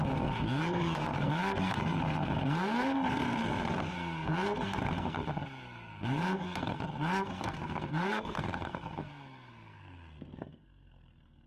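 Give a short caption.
Tuned Toyota Supra MK5's turbocharged straight-six with an Fi aftermarket exhaust, revved hard while parked: a rapid run of about a dozen short throttle blips, each a quick rise and fall in pitch, with exhaust pops and crackles between them.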